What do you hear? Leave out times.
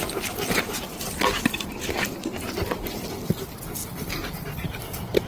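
A dog panting close by.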